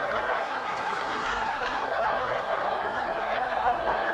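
Studio audience laughing, a long sustained wave of laughter.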